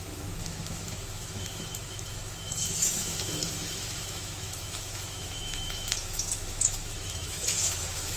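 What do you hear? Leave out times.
Batter-coated chicken pieces deep-frying in hot oil over medium-high heat.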